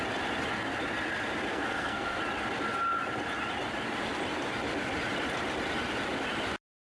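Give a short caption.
Tsukuba Express electric commuter train running at speed, heard from inside the car: a loud, steady rumble and rush with a high whine that dips slightly in pitch now and then.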